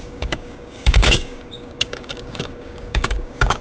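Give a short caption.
Typing on a computer keyboard.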